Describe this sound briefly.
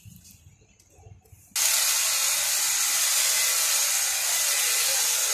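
Makita hedge trimmer running as it trims a leafy hedge: a steady, high-pitched hiss-like whir.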